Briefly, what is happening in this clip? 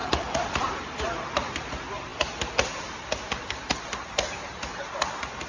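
Boxing gloves striking padded focus mitts: sharp slaps coming in quick, irregular flurries of punches.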